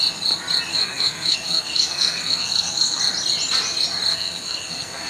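Crickets chirping: a steady, rapidly pulsing high trill, with scattered short bird chirps over it.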